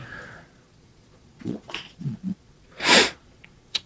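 One short, sharp burst of breath noise from a person about three seconds in, like a sneeze. A few faint low murmurs come before it, over quiet room tone.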